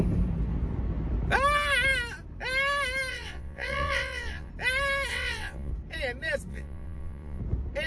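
A man singing four drawn-out high notes in a row, each rising and falling in pitch, then a couple of short vocal sounds near the end, over the steady low road rumble inside a moving car's cabin.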